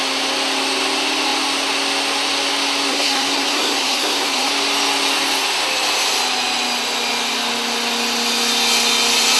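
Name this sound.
table saw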